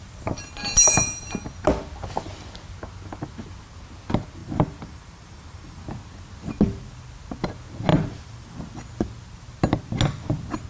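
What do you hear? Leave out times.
Wrench clicking and tapping against metal fuel-line fittings as they are tightened, in irregular sharp clicks and knocks.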